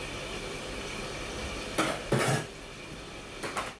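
A short clatter of hard objects knocking together about two seconds in, then again half a second later, with a few lighter clicks near the end, over a steady background hiss.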